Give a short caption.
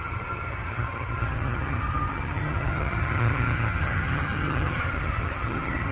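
Onboard running noise of an electric Power Wheels-based racing kart lapping the track, with its motor and wheels running steadily.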